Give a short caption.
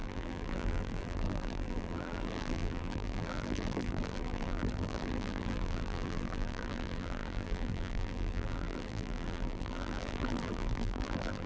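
Giant Trance full-suspension mountain bike rolling fast down a dirt trail: a steady rumble of knobby tyres on dirt with frequent clatter and knocks from the bike jolting over roots and bumps.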